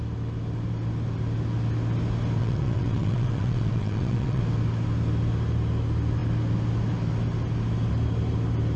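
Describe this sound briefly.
Single-engine light plane's propeller engine droning steadily in flight, heard inside the cabin as a strong low hum.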